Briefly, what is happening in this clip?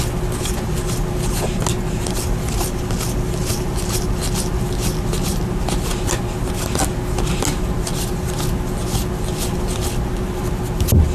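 Trading cards and packs being handled and sorted: quiet card-on-card shuffling with about a dozen sharp clicks and taps scattered through, over a steady low hum.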